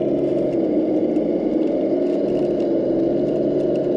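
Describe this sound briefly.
Traxxas TRX-4 Defender RC crawler's electric motor and gearbox whining as it crawls over roots and rocks.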